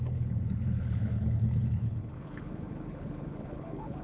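Boat outboard motor running with a steady low hum, which drops away about two seconds in. Near the end, a few short high plinking notes at changing pitches begin.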